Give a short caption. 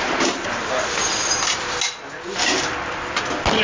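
Clattering handling noise and scattered sharp knocks from earmuff hearing protectors being handled close to the camera, with indistinct voices.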